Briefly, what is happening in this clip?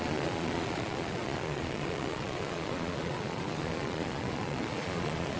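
Steady rushing of sea surf breaking on the rocks below, mixed with wind, with no distinct events in it.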